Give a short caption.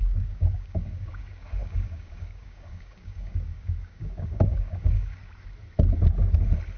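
Canoe running fast, choppy river water.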